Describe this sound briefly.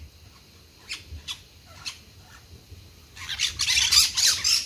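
Small birds chirping in short, repeated high phrases for much of the time.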